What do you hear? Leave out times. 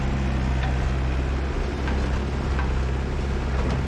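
Diesel engines of a Fiat-Allis wheel loader and a Komatsu excavator running steadily, with scattered knocks and clunks of logs being lifted and set onto the loader's forks.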